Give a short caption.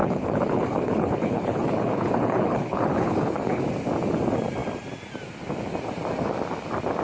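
Wind buffeting the microphone: a loud, continuous rushing noise that swells and dips irregularly, over the wash of breaking ocean surf.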